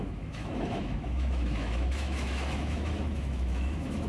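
Heavy truck engine running with a deep, steady low rumble that grows louder about a second in, as a truck hauling train wagons drives aboard.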